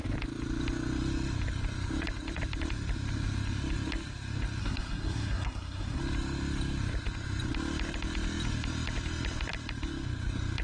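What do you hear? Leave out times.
Dirt bike engine running under way off-road, with frequent sharp knocks and rattles as the bike jolts over rough grass.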